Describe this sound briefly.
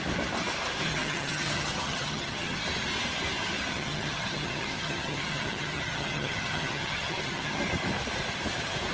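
A freight train of tank wagons passing close by at speed.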